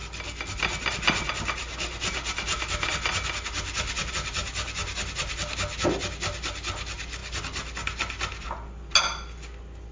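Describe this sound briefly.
Garlic cloves grated on a flat metal hand grater: fast, rasping strokes in long runs, broken by three short pauses.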